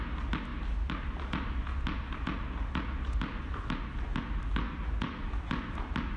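Tennis ball bouncing on a gym floor in a steady rhythm, about two bounces a second, over a steady low hum.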